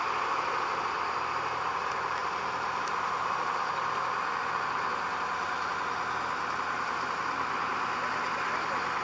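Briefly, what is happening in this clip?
Heavy track-maintenance plant engine idling, a steady, even noise that does not change.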